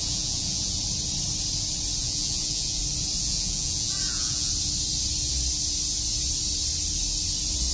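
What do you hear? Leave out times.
A chorus of cicadas sizzling steadily in the summer trees, slowly growing a little louder.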